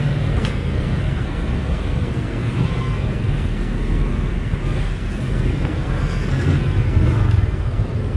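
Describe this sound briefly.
Steady low motor-vehicle rumble.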